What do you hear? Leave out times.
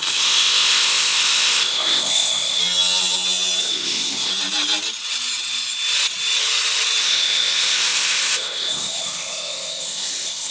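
DeWalt DCG405B 20V brushless 4-1/2-inch angle grinder switched on and running with a steady high whine, cutting a metal pipe with a cut-off disc. A lower, wavering hum comes up in four spells as the disc bites into the pipe.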